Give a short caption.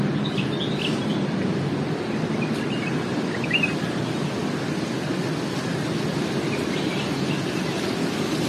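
Steady low outdoor background rumble.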